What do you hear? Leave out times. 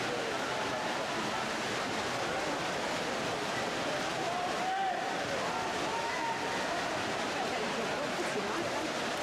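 Spectators cheering and shouting in an echoing indoor swimming-pool hall: a steady roar of many voices, with a few louder single shouts rising above it.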